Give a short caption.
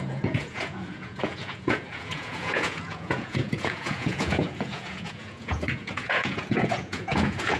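Husked coconuts being dropped and tossed by hand into woven bamboo baskets.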